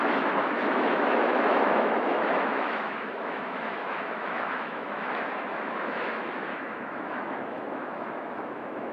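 De Havilland Canada Dash 8-400 turboprop's engines and propellers running loudly as it rolls out on the runway after landing. The sound is loudest about one and a half seconds in, eases slowly, then cuts off suddenly near the end, leaving only a faint hum.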